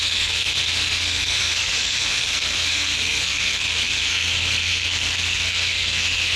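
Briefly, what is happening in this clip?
Salmon fillets sizzling in a hot grill pan.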